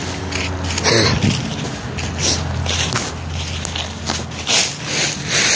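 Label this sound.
dry leaves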